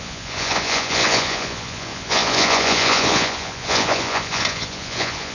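Ulu knife cutting through sealskin hide: several runs of irregular rasping strokes, with one sharp click a little over four and a half seconds in.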